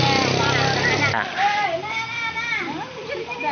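A vehicle engine running with a low, steady hum under the chatter of a group of adults and children. The hum cuts off suddenly about a second in, leaving only the voices.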